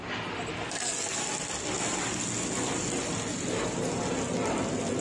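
Hot oil in a clay pot sizzling hard as curry leaves and chillies are dropped onto spluttering mustard and cumin seeds. The sizzle jumps up sharply about a second in and then stays steady.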